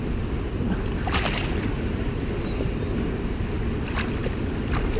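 Steady low rumble of wind and water around a small boat, with a few brief rustles and clicks, about a second in and again near the end, from hands working a lure free of a pike in a mesh landing net.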